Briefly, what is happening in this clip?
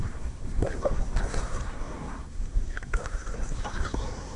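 Water sloshing against the hull of a small boat, with a few sharp knocks from handling the spincast rod and reel.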